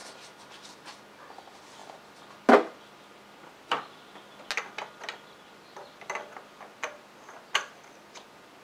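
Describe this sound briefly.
Scattered light clicks and knocks of hand-handled engine parts as the oil funnel is lifted out and the oil filler cap is screwed back onto the valve cover.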